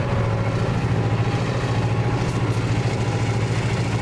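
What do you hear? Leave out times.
GP11 diesel-electric locomotive running steadily under way, heard from a car pacing alongside and mixed with the car's road noise.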